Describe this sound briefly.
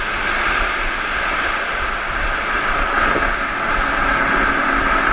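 Mercedes-Benz E320 CDI turbodiesel sedan cruising at highway speed, heard through a microphone mounted outside the car.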